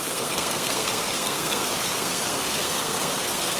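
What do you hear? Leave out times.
Steady rain falling on leafy foliage: an even hiss of countless drops with occasional sharper single drops.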